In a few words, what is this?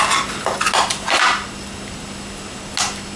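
plastic handling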